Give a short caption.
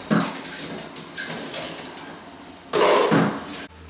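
A plastic washing-up bowl and dishes being handled in a stainless-steel sink: several knocks and scrapes against the metal.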